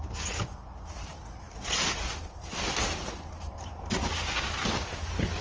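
Clear plastic stretch wrap rustling in several separate swishes as it is pulled off a machine, along with a few footsteps.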